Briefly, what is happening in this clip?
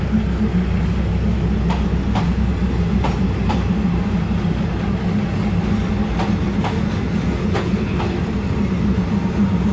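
A train running by.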